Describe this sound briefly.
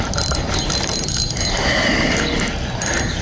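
Spinning reel being cranked, its gears turning as line is wound in on a hooked carp.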